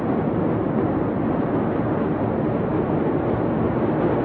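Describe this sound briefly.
Steady, even rushing noise of wind on a phone's microphone outdoors, with no distinct bangs or voices.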